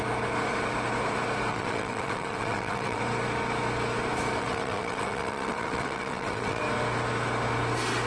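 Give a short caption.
A subway train standing at a station platform, idling with a steady electrical and ventilation hum.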